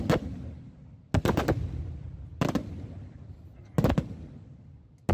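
Aerial firework shells bursting in a steady sequence: a sharp bang or a quick cluster of two to four bangs about every second and a quarter, each trailing off in a rumbling echo.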